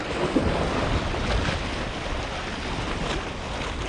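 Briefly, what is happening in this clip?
Small sea waves washing and splashing against the boulders of a rock jetty, with wind buffeting the microphone.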